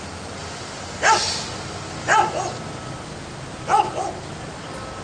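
A dog barking, four single barks spaced a second or so apart, the last two close together, over a steady low rumble.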